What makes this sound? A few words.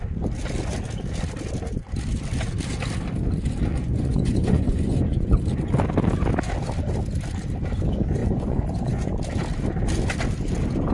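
wind noise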